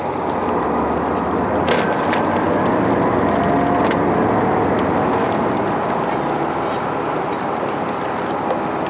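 Tugboat engine running steadily with water churning, and a few sharp clinks of a heavy chain being handled.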